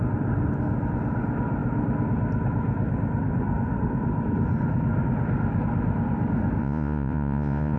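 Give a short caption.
Diesel locomotives of a freight train, led by a GE ES44AC, running with a steady low rumble as the train nears.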